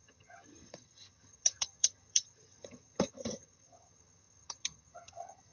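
Small plastic toy-brick pieces clicking and snapping together as a minifigure is assembled by hand: a string of sharp clicks, with a duller knock about two and a half seconds in.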